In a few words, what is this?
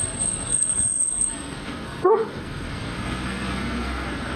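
dog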